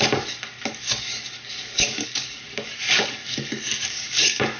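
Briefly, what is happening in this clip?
Maxamet-steel folding-knife blade cutting shavings from a pine stick, each cut a short dry scrape of wood.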